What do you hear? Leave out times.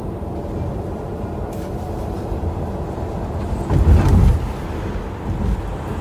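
Car driving at speed on an expressway, heard from inside: a steady low rumble of tyres and engine.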